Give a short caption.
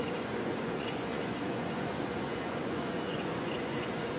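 Insects chirping.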